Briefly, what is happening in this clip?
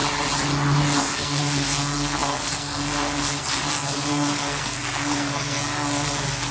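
Pressure washer running, its high-pressure water jet blasting into bare soil: a loud, steady hiss of spray over the even hum of the machine's motor and pump.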